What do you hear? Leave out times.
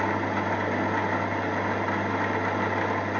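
Milling machine spindle running steadily with a low hum while a 3 mm end mill cuts a small square pocket in a slide valve blank.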